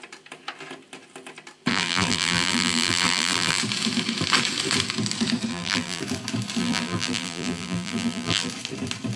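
Surface noise of an old vinyl record in the lead-in groove: crackle and sharp pops, faint at first, then suddenly much louder about one and a half seconds in.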